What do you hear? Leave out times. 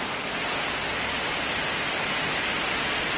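Steady hard rain hissing onto a wet street and pavement.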